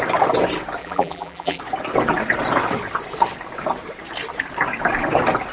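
Canoe paddle strokes: water swishing and dripping off the paddle blade, coming in repeated swells with small drips and splashes between them.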